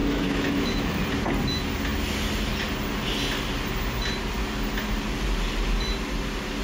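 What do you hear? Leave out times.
Office copier humming steadily and quietly while its touch panel is operated.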